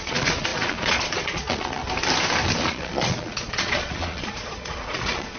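Clear plastic parts bag crinkling and rustling in a run of quick crackles as it is handled and opened.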